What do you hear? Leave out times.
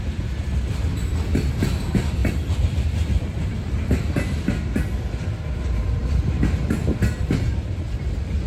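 Loaded coal train's hopper cars rolling past at close range: a steady rumble with the wheels clicking and clacking over the rail joints.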